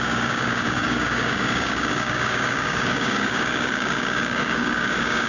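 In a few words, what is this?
tractor engine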